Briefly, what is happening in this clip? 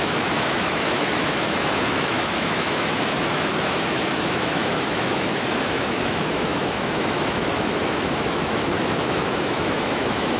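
Magog River whitewater rushing through the gorge: a loud, steady wash of churning water.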